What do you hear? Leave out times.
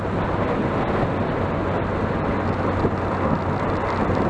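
Six-cylinder Fordson Power Major tractor engine running under way on the road, heard from the driver's seat. The engine speed steps up and down several times.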